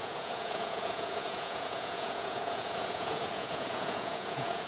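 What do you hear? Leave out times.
CNC router machinery running through an automatic touch-probe measuring cycle on a round disc: a steady whine with an even hiss underneath.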